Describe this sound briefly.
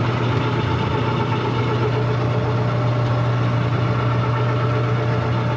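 Metal lathe running with a steady hum while it turns a steel tube.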